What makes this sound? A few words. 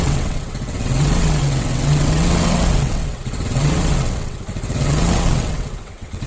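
scooter engine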